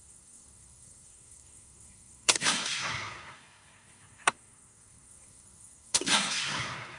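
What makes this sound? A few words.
rifle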